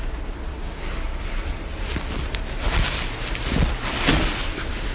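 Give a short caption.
Shopping cart rolling over a hard store floor with the camera riding on it: a steady low rumble with scattered knocks and rattles.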